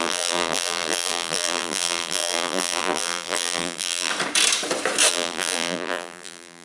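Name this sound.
ratchet wrench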